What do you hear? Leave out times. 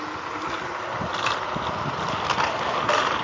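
Vsett 10+ electric scooter rolling over rough, cracked concrete: steady tyre and road noise with wind on the microphone, and sharp knocks and rattles from the scooter as it hits cracks and bumps, several of them spread through the ride.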